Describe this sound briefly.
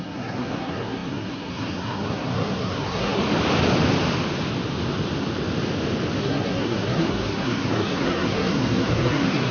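Large ocean waves breaking on the shore.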